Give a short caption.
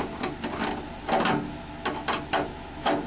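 Screwdriver and screw clicking and scraping against the sheet-metal drive cage of a desktop PC as a hard-drive screw is driven in.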